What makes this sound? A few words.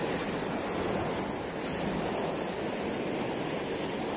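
surf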